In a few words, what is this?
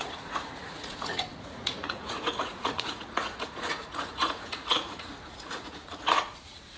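light bulbs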